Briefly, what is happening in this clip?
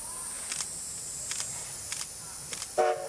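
Steam locomotive CK124 sounding its chord whistle as it approaches.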